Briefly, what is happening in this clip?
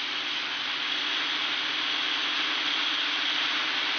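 Hexacopter's electric motors and propellers running in flight, heard from on board.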